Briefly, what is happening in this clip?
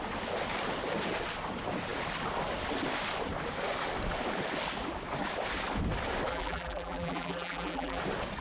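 Water rushing and splashing.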